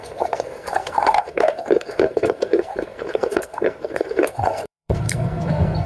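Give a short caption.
Close-miked chewing of wet baked-clay pot pieces.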